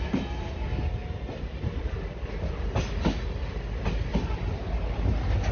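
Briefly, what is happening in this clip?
Passenger train of the 12128 Pune–CSMT Intercity Express rolling along, its wheels clattering over rail joints above a steady rumble, with many short clicks throughout.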